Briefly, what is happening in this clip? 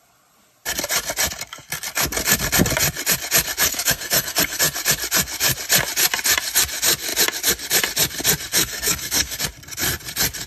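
A carrot being grated on a stainless steel grater.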